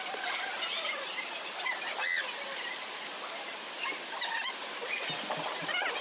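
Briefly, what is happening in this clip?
Steady rush of falling water from a waterfall.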